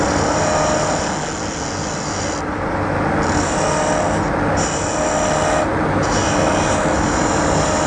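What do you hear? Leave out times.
Turning chisels cutting a spinning wooden spindle on a Union Student wood lathe: a continuous scraping hiss of shavings peeling off the wood. The hiss comes and goes as the tool bites and eases off the cut.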